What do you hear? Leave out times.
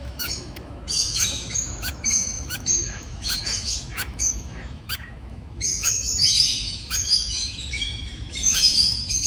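Lovebirds chirping and chattering in quick, high-pitched bouts.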